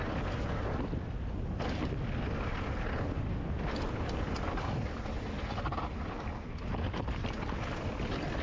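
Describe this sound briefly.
Wind buffeting an action camera's microphone as a mountain bike descends a wet dirt trail, with the tyres rolling through mud and gravel and the bike rattling and knocking over bumps.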